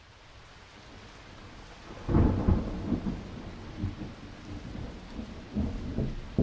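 Thunderstorm: steady rain hiss comes in at the start. A loud rumble of thunder breaks about two seconds in, and more thunder rolls near the end.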